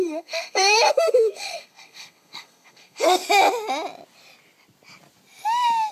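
A young child laughing and squealing in high-pitched bursts: a long run of laughter at the start, another a few seconds in, and a short high squeal near the end.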